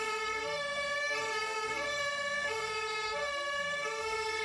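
Fire engine two-tone siren, alternating between a low and a high note about every two-thirds of a second.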